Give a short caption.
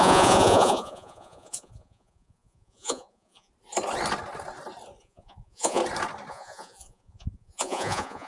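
A 1998 Craftsman mower's small engine being pull-started.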